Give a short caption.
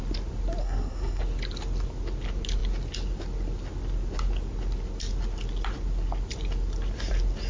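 Close-up eating of cooked lobster: scattered small clicks and cracks as shell and meat are picked at by hand, with chewing, over a steady low hum.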